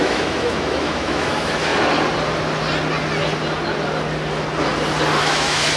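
Steady background noise with a constant low hum, and faint voices in the background; a short louder sound right at the start.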